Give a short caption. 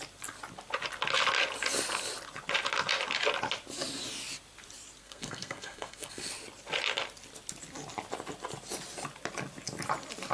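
A French bulldog eating dry kibble from a slow-feeder bowl with raised knobs: pellets rattle and clink against the bowl and its knobs as the dog noses among them and chews, in irregular bursts with some sharp clinks.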